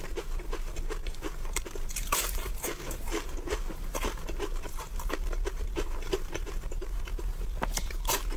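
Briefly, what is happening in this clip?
Crisp layered wafer bars being bitten and chewed: crunching bites with crackling chewing between them, a few sharper crunches standing out.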